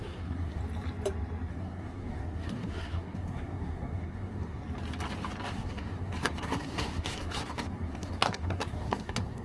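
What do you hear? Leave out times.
Foil ration pouch being handled, crinkled and torn open.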